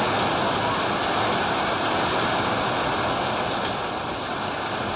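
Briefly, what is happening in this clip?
Heavy rain pouring steadily in a thunderstorm, an even hiss with no thunderclaps.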